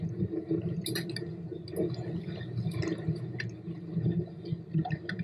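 Sound recorded aboard a small boat at sea: a steady low hum with water sloshing and many scattered small clicks and knocks.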